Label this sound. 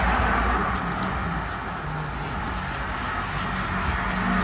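paintbrush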